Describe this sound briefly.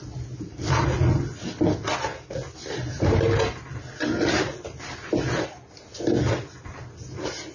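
Pizza dough being kneaded by hand in a basket-weave wooden bowl.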